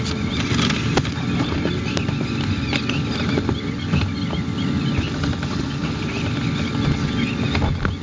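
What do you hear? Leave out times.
Loud, busy street noise: running vehicle engines mixed with the voices of a crowd of marchers.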